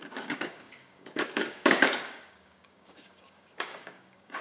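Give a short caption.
Hands handling a replacement iPhone screen and its plastic packaging tray: irregular bursts of light clicks, taps and plastic rattling.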